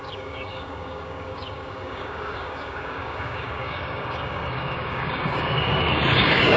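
An electric commuter train approaching the level crossing, its rumble growing steadily louder from about three and a half seconds in and loud near the end. Before that, a steady warning tone from the lowered crossing sounds, with a few bird chirps over it.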